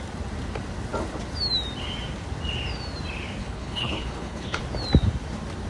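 A bird calling repeatedly, short falling chirps alternating with brief higher notes, over a quiet outdoor background, with a couple of faint knocks near the end.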